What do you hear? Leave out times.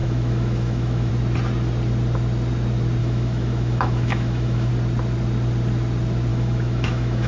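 A steady electrical hum from a running kitchen appliance, with a few light clicks and taps of flour being measured.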